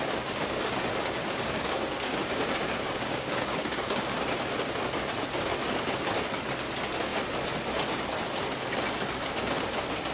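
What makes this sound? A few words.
rain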